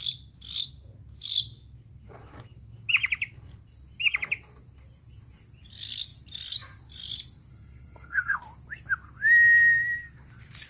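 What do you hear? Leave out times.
Red-billed blue magpie giving harsh, rasping calls in clusters of two or three.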